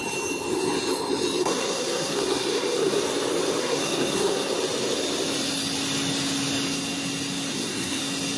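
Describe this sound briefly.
Gas-fired forge burner running steadily, heating a steel blade to hardening temperature.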